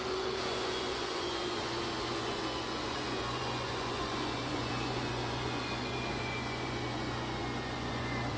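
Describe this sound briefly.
Westinghouse J34 turbojet running with a loud rushing whine, its pitch slowly falling.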